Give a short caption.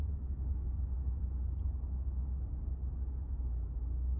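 A car driving on a road, with engine and tyre noise making a steady low hum.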